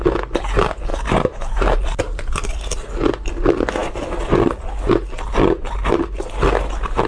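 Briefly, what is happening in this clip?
Close-miked crunching and chewing of a mouthful of shaved ice and ice chunks: a steady, unbroken run of crisp crunches.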